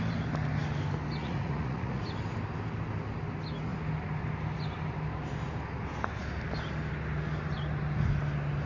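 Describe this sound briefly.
Road traffic on a highway.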